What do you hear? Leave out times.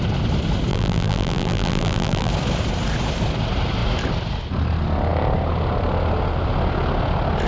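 North American Harvard trainers' Pratt & Whitney R-1340 Wasp nine-cylinder radial engines running, a steady deep drone with propeller noise.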